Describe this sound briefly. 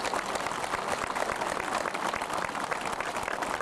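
A crowd applauding: many people clapping in a steady, dense stream.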